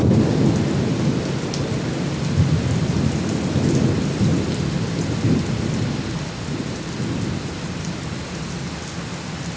Roof Top Art, Design and Media Building NTU - ADM monsoon Thunder and Rain
Monsoon thunder and rain recorded on the grass roof of the ADM building, NTU Singapore Stereo MS.